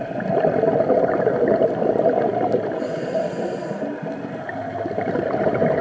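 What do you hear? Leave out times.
Diver breathing underwater through a regulator.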